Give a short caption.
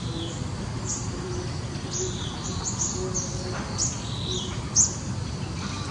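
Small birds chirping over and over, short high chirps that slide downward, over a steady low background rumble.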